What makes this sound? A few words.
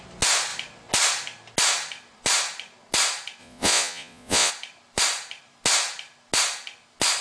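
spark plug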